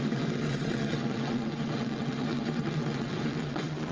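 Drum roll played over the PA to build suspense before the grand-prize winner is named. It is steady and unbroken and ends about three and a half seconds in with a single sharp hit that rings on and fades.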